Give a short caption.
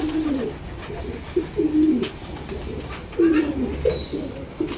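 Feral pigeons cooing repeatedly, overlapping low coos.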